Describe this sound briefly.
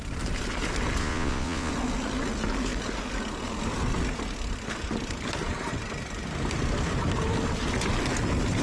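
Wind rumbling on the microphone and a mountain bike's tyres rolling over a dirt trail, with scattered sharp knocks and rattles from the bike over rough ground.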